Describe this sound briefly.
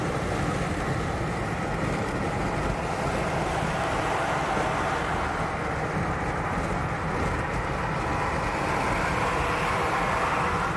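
Steady road and engine noise of a car driving at highway speed, heard from inside its cabin.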